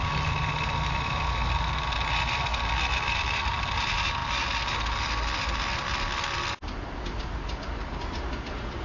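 Steady whirring hum of an electric steam-raising blower on a live-steam model locomotive's chimney, drawing the fire while steam is raised. About six and a half seconds in it cuts off abruptly and is replaced by the rumble of a ride-on miniature train running along its track.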